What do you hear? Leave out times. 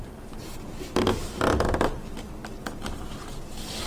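A sheet of paper being handled and folded by hand on a tabletop.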